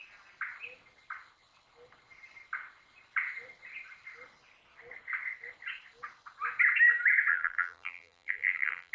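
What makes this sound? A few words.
birds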